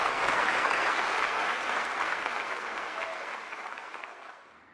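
Theatre audience applauding, fading away toward the end.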